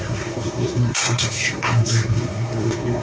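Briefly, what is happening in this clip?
Metal spatula clinking and scraping on a steel teppanyaki griddle as eggs and rice are worked.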